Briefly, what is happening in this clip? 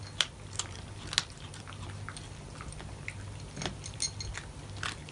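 Cats chewing dry kibble: irregular sharp crunches, a few louder than the rest, over a low steady hum.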